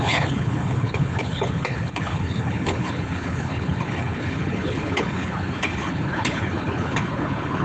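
Metal spatula clacking against a large iron tawa at irregular intervals, over a steady hum of street traffic and background voices.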